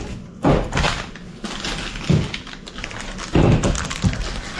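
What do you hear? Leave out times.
Hand tools being unwrapped from plastic bags and set down on a plastic folding table: crinkling plastic with several hard thunks as the tools are put down.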